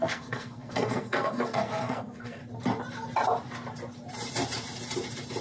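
Bathroom cleaning: a run of knocks and clatters as items are handled and set down on the counter, then a steady rubbing hiss as the countertop is scrubbed by hand with a cloth.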